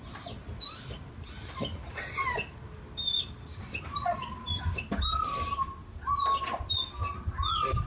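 Animal calls: short high chirps, then from about halfway a string of short, wavering squeaky calls, with a few soft low thumps.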